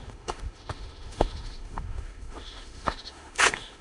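Footsteps of a person walking outdoors, a run of short soft steps about every half second, with one louder brief crunch about three and a half seconds in.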